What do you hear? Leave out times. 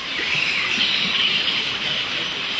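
Dense, steady chatter of a daytime camp of grey-headed flying foxes, many high-pitched squabbling calls blending together.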